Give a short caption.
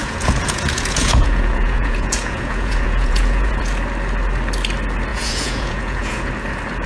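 A person chewing a large meat-stuffed flatbread, with small wet mouth clicks over a steady background hiss and hum.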